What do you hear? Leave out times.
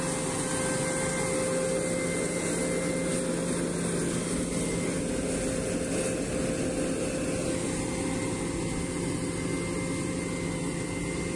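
Fendt 5255L combine harvester running steadily while threshing alfalfa, a continuous machine drone with a steady whine.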